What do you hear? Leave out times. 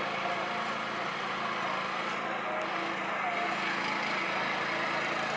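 A steady mechanical drone that holds level throughout.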